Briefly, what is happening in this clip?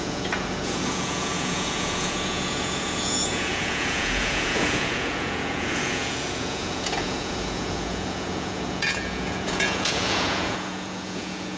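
Press brake folding sheet metal: a steady machine hum runs throughout.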